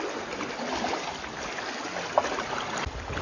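Water swishing and splashing around legs wading through a shallow river, over the river's steady running. A low rumble comes in near the end.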